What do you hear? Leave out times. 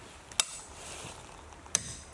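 Hammer knocking against a cabin's wooden wall boards in quick, irregular runs of strikes.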